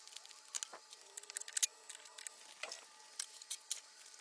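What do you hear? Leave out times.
Plastic dust boot parts being handled on a wooden workbench: scattered light clicks and taps as pieces are picked up and set down.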